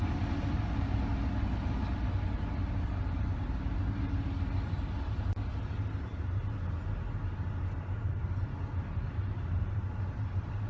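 Steady road noise inside a moving car's cabin: a low rumble of engine and tyres under an even hiss.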